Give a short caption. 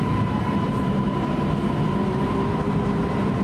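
Inside a Siemens Inspiro metro train pulling away from a station.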